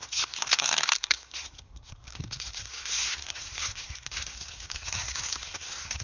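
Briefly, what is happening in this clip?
Charred, dry banana-leaf wrapping of a grilled parcel being torn open and unfolded by hand, crackling and rustling.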